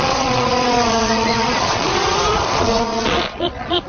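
Fart sounds: a long steady buzz lasting about a second and a half, then a shorter buzz that bends upward, and a brief one about three seconds in.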